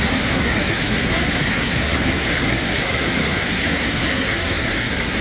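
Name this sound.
creek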